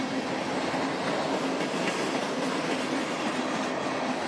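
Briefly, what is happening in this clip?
Freight train cars rolling past close by: a loud, steady rolling noise of wheels on rail with a constant hum running through it.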